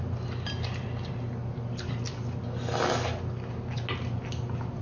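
Chopsticks and a spoon clicking lightly against ceramic bowls and plates as people eat, over a faint steady low hum. A short breathy noise comes about two and a half seconds in.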